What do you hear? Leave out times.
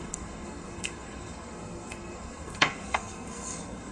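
Close-up eating sounds: scattered small clicks and squishes of chewing and of fingers mixing rice and pork curry.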